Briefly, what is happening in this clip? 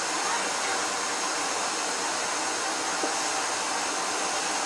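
Handheld hair dryer running steadily on hot, blowing air at close range: a constant rush of air with a faint steady whine.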